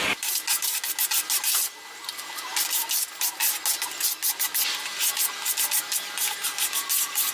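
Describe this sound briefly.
Repeated short, irregular rubbing and scraping strokes: contact adhesive being wiped onto an MDF board and carpet being smoothed down onto it by hand.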